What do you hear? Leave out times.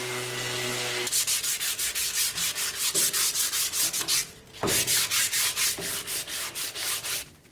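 Hitachi orbital sander running steadily on a wooden scabbard core.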